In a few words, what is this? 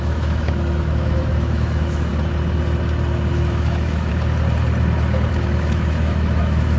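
road roller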